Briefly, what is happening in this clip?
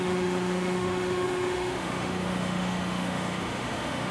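A chaff cutter driven by a 7 hp petrol engine, running and chopping grass and corn leaves.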